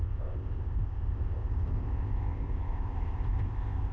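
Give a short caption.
Steady low road and engine rumble heard from inside a moving car.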